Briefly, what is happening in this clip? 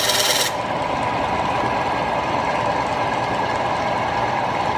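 Wood lathe running while a bowl gouge cuts a spinning spalted sycamore bowl, a steady machine hum with the hiss of the tool peeling shavings.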